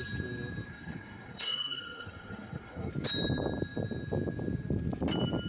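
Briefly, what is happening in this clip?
Bells on large Buddhist prayer wheels, each struck by the wheel's arm as it turns.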